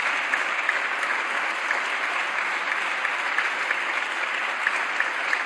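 Sustained applause from members of parliament in the chamber: dense, steady clapping of many hands.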